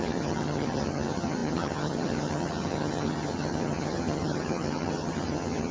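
Excavator's diesel engine running steadily: a low hum under a steady rushing noise.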